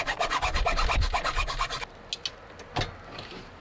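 Flat hand file rasping on the plastic dash panel opening in quick, even strokes, about ten a second, for about two seconds, widening the cut-out so a switch will fit. Then a few light clicks.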